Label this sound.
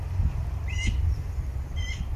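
bird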